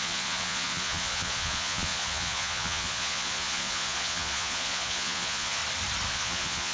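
Water from a rockery waterfall cascading into a garden pond: a steady splashing rush with no change.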